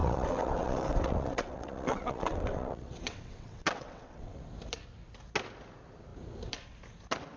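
Skateboard wheels rolling over rough asphalt, a steady rumble for about two seconds. Then sharp clacks of skateboards snapping and landing on concrete, about a dozen spaced out over the rest.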